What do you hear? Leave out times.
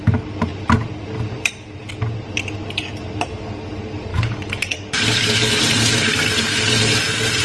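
Kitchen handling sounds, scattered clicks and knocks of a jar and utensils over a steady low hum.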